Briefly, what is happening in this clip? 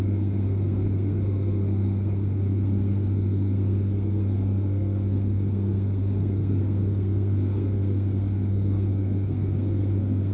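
ATR 72-600 turboprop's propeller and engine droning steadily, heard from inside the cabin beside the propeller in flight.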